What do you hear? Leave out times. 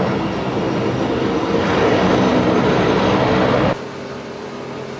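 C-130 Hercules four-engine turboprops running loud, a steady propeller drone with several tones.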